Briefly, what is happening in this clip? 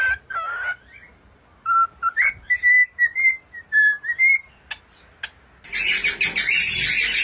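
A whiteface cockatiel whistles a few short notes that glide up and down.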